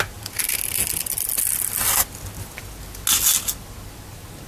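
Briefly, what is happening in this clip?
Close-up handling sounds of small metal model-engine parts being fitted and screwed together by hand: scattered sharp clicks and taps.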